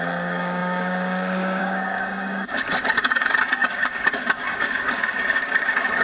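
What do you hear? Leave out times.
Onboard Mr. RC Sound V4.1 sound system playing a simulated P-51 Mustang engine start through the model's external speakers.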